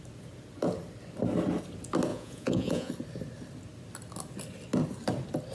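Metal spoon clinking and scraping against a glass mug of cereal as it is stirred and scooped: a run of separate clinks and short scrapes, the loudest near the end.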